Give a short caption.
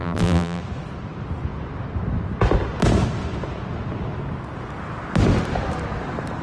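Aerial firework shells bursting overhead.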